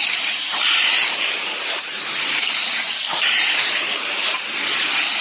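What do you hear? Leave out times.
Carpet-cleaning extraction wand pulling air and water through the carpet.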